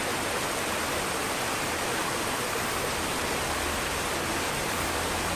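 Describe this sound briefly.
Steady, even rushing of aquarium water, with a curtain of fine air bubbles rising through the tank, and a faint high tone throughout.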